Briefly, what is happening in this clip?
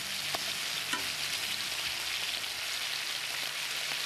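Bacon strips sizzling in hot rendered fat in a cast iron skillet over wood coals: a loud, steady, crackling hiss.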